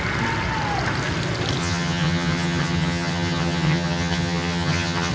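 A batter-coated chicken pakora piece deep-frying in hot oil in a wok: steady sizzling and bubbling with small pops.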